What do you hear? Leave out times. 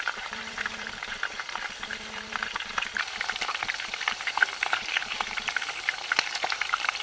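Chicken pieces frying in hot oil in a small camping pot, a steady crackling sizzle of many fine pops.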